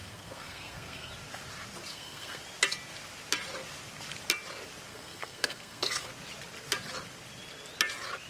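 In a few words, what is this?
stirring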